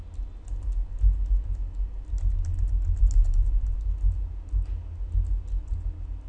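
Computer keyboard typing: a run of quick, irregular keystroke clicks, over a steady low hum.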